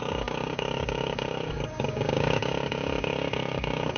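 A Royal Enfield Bullet and two small commuter motorcycles, a Hero Passion Pro and an HF Deluxe, running under load as they pull against each other on a tow rope. The engine sound stays steady, with a brief dip about two seconds in.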